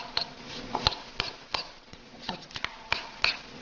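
Metal spoon stirring a thick yogurt and spice mixture in a glass bowl, clinking against the glass about a dozen times at an uneven pace.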